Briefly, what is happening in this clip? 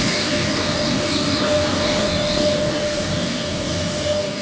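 Lockheed C-130 Hercules turboprop engines winding down after shutdown: a high turbine whine slowly falling in pitch over a steady rushing noise and a steady hum, the whole growing gradually quieter.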